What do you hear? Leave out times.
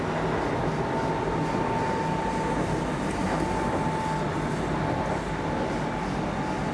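Kintetsu 5211-series motor car running at speed, heard from on board: a steady rumble of wheels and running gear on the rails.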